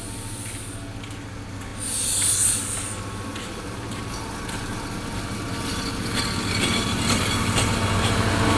Train arrival and departure in winter.